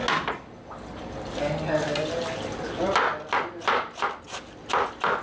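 Kitchen knife slicing through a half head of cabbage onto a wooden cutting board, shredding it in quick even strokes, about three a second, starting about three seconds in. A single knock on the board comes near the start.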